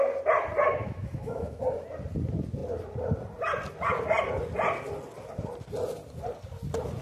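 Dogs barking in short quick runs, about three barks near the start and four or five around the middle, with a low rumble underneath.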